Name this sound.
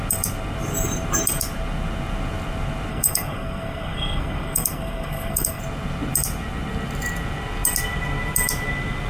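computer mouse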